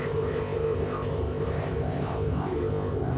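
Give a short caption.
1975 C3 Corvette's V8 held at high revs through a long burnout, its rear tyres spinning on the pavement. The revs hold steady with slight wavering.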